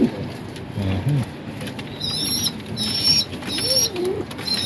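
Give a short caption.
Domestic pigeons fighting in a nest box: low cooing calls throughout.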